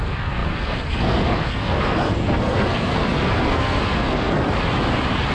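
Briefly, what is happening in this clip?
Steady wind buffeting on a helmet-mounted microphone from riding an electric scooter at speed.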